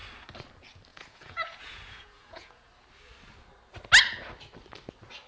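Small dog giving short, high-pitched play yips, each dropping in pitch: a quieter one about one and a half seconds in, a faint one a second later, and one loud, sharp yip about four seconds in.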